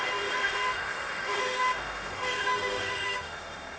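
Vehicle horns honking in street traffic: one toot at the start, then two more about one and a half and two and a half seconds in, the last lasting about a second. A low hum of vehicle engines runs underneath.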